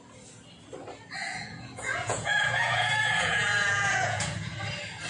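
A rooster crows once, starting a little over two seconds in and lasting about two seconds, over a faint low hum.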